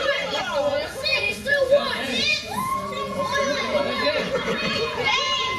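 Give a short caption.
A roomful of children and teenagers calling out and shouting over one another, many excited voices overlapping with no pause.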